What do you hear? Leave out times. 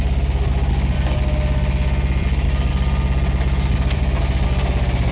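Bobcat skid-steer loader's engine running steadily under load while its forklift forks dig out and lift shrub roots.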